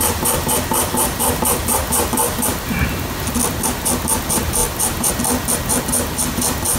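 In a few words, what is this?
pencil on paper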